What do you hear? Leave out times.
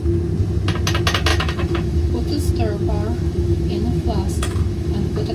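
Steady low hum of a fume hood's ventilation with a constant mid-pitched tone.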